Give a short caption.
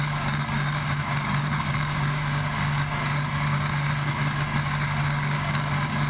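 Stock car's V8 engine, heard from inside the cockpit, running at a steady held rev during a pit stop.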